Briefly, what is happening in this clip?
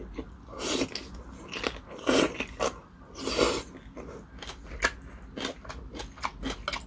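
Close-miked eating of seafood jjamppong noodles: wet chewing with many small mouth clicks, and noodles slurped in several times.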